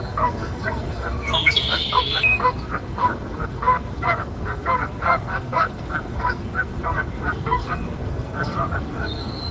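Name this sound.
goose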